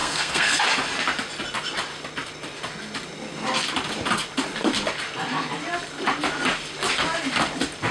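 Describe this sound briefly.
A young puppy's paws and claws tapping and scuffling on a hard floor in a run of sharp clicks as she jumps and turns after a treat held above her.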